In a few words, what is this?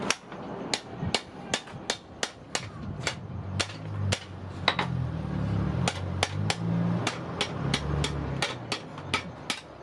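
hammer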